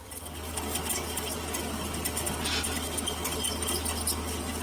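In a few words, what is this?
lathe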